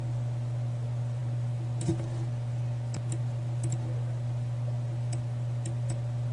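Computer mouse clicking about eight times, some in quick pairs, the first and loudest about two seconds in. A steady low electrical hum runs underneath.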